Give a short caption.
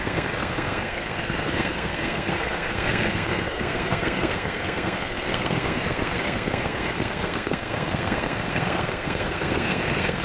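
Star of Joy firework fountain spraying sparks with a steady hiss.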